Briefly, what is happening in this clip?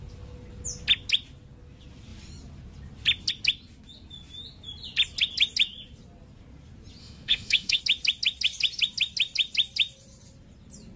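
Bar-winged prinia (ciblek) singing.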